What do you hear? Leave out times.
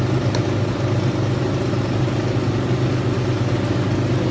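A steady low machine hum, like a kitchen appliance or fan running.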